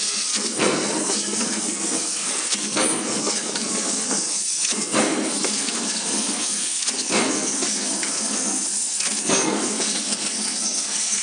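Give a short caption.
Stamping press running a progressive die: a continual clatter of metallic clanks and clinks as formed sheet-steel parts drop into a plastic bin.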